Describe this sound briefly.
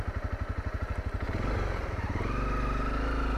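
Honda CRF250L's single-cylinder four-stroke engine ticking over with a fast, even pulsing beat.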